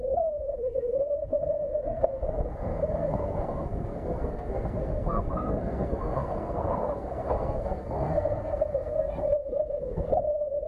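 Off-road 4x4's engine running hard at high revs, a wavering whine that holds roughly steady in pitch over a low rumble.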